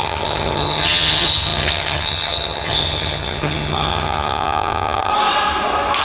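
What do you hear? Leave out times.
Indoor hockey play in a sports hall: scattered sharp clacks of hockey sticks striking the ball, over a background of distant players' and spectators' voices.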